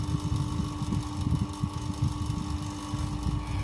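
A steady mechanical hum with a constant low tone, over an uneven low rumble.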